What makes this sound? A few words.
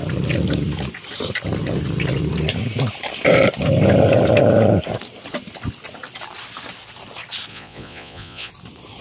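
dog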